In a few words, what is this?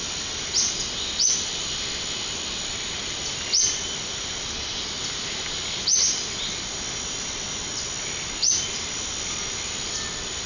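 insects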